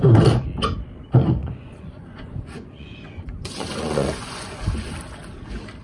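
A bucket of seawater on a rope knocks and splashes as it is hauled aboard, then about three and a half seconds in it is tipped out and water pours and splashes across the deck to wash it.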